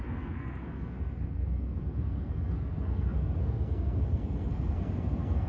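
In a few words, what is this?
road traffic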